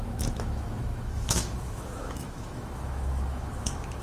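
A few light clicks of small metal parts handled by hand as a locking collar is fitted onto a servo motor encoder, the sharpest about one and a half seconds in, over a low steady hum.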